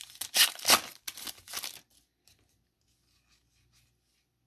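Foil wrapper of a Panini Legacy football card pack being torn open and crinkled by hand, a few quick loud rips and crackles over the first two seconds. After that come only faint light rustles of the cards being handled.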